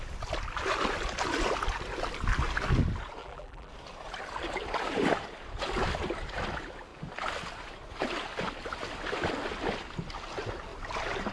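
Shallow river water splashing and sloshing in uneven surges as a kayak is walked and pushed through the current by hand, with wind buffeting the microphone.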